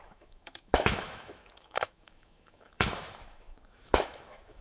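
Shotgun reports at a clay shooting ground: several sharp cracks roughly a second apart, most trailing off in a short echo.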